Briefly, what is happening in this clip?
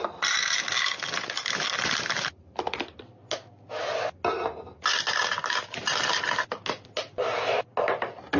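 Restocking handling sounds.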